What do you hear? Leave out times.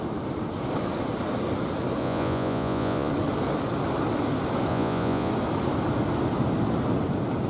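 Ocean surf breaking and washing on the shore, a steady dense rush of waves.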